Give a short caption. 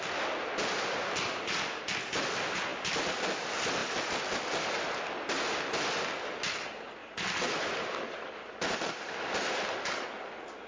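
Fireworks firing in a rapid, continuous barrage: launches and bursting shells crack in quick succession.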